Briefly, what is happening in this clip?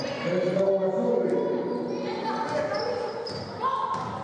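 Basketball bouncing on a hardwood court during live play, with players' and coaches' voices calling out almost without pause, echoing in a large hall.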